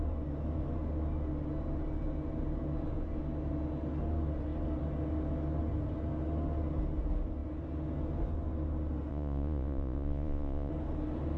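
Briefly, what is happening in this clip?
Bobcat E50 mini excavator's diesel engine running steadily under load from the operator's seat while the boom and bucket dig dirt out of a trench.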